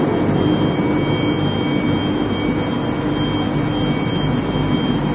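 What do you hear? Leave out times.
Steady machinery noise from a running steel bar induction heat treatment line: a continuous hum and rumble with a thin high-pitched whine on top that drops out now and then.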